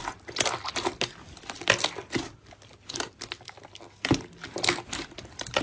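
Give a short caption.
Slime being kneaded and pressed by hand: a dense run of small crackles, clicks and pops.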